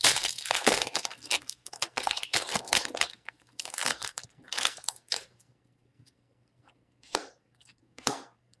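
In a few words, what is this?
card pack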